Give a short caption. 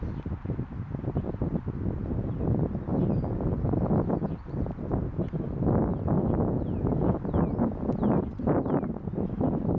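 Wind buffeting the camera's microphone.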